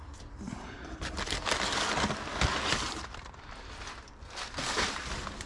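Crumpled brown kraft packing paper rustling and crinkling as hands dig through a cardboard box. The crackling builds after about a second, is loudest in the middle and flares again near the end.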